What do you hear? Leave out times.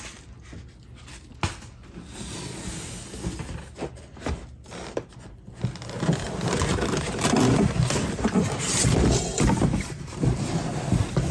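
A long cardboard product box scraping and rubbing against the inside of a larger cardboard shipping carton as it is worked out by hand.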